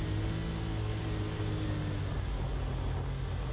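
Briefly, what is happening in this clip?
Side-by-side UTV engine running under load through soft sand.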